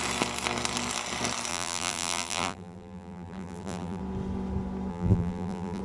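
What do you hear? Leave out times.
Stick welding with a 7014 electrode on the steel of an excavator bucket.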